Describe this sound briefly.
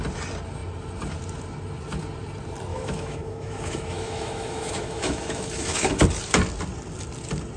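Vending machine dispensing an aluminium can.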